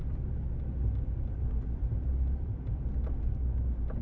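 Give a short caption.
Jeep Wrangler TJ crawling in low range over a rocky 4x4 trail: a steady low engine and drivetrain rumble, with a few short clicks and knocks scattered through it.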